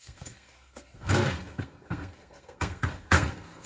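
Several knocks and clatters as small toy pieces are handled and set down on a tabletop, the loudest one near the end.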